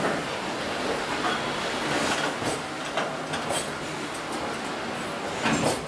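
Container wagons of a departing JR Freight train rolling past close by: a steady rumble of wheels on rail, with clacks over the rail joints and a few sharp clanks, the loudest about five and a half seconds in.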